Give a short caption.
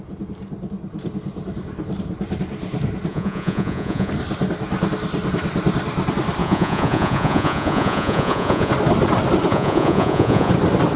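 Steam-hauled train approaching and passing close by, its wheels clattering over the rail joints.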